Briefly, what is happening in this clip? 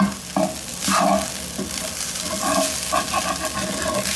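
Wooden spatula scraping and turning garlic fried rice in a stainless steel pan over a steady frying sizzle, with a pat of butter just added.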